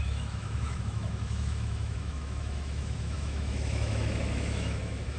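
1/10-scale RC Toyota Land Cruiser crawler driving over sand and up onto loose bricks, its small electric drive motor and gears running steadily, with one sharp knock near the end as the truck rides onto the bricks.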